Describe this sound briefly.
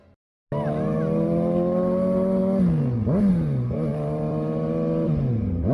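Kawasaki ZX-6R inline-four sport bike engine under way.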